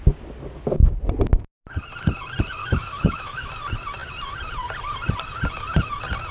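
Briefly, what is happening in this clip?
Fishing tackle being handled.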